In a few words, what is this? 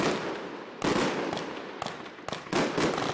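fireworks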